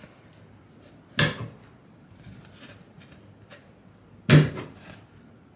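Two sharp knocks about three seconds apart, with a few light clicks between: objects bumped or set down while working at a bench.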